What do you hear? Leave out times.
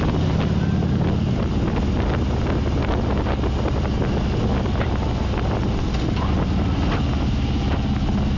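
Harley-Davidson motorcycle engine running steadily at riding speed, heard from the rider's own bike, with wind buffeting the microphone.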